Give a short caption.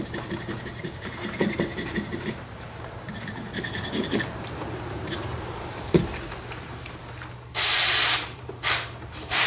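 Aerosol carburetor cleaner sprayed through its straw, hissing: after quiet handling of small carburetor parts, a rapid run of short squirts.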